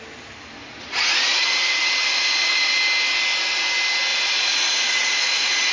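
Electric power drill running steadily for about five and a half seconds: it spins up quickly about a second in, holds a steady high whine over a hiss, and stops near the end. It runs in plain rotary mode, with no hammering.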